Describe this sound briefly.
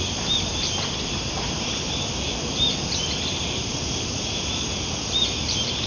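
Summer insect chorus: a steady high-pitched drone.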